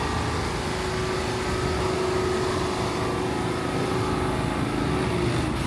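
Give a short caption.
City street traffic with a steady, pitched engine hum from a nearby motor vehicle.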